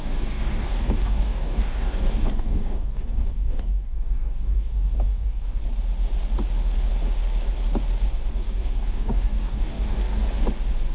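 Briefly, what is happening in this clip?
Inside a car driving through heavy rain: a steady low rumble of road and wind noise, with raindrops ticking irregularly on the windshield.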